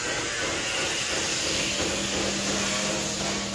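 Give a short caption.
A power tool working steel in a metal fabrication shop: a continuous loud, harsh grinding noise whose pitch wavers, dipping and rising as the tool is loaded.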